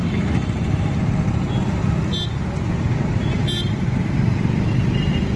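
Busy city road traffic noise from a moving two-wheeler, with two short vehicle horn toots about two and a half and three and a half seconds in.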